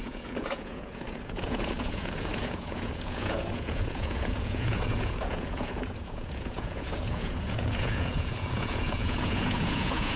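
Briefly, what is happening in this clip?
Mountain bike riding noise: tyres rolling over leaf-covered dirt singletrack with a steady low rumble, and a few sharp knocks and rattles from the bike over bumps.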